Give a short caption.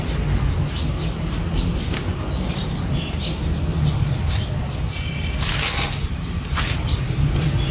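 Kitchen scissors snipping stalks of potted herbs.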